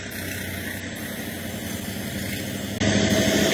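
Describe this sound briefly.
1985 Ford Bronco's engine running as the truck drives off road. The sound rises and falls.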